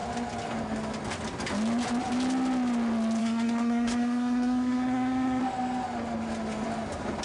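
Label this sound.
car engine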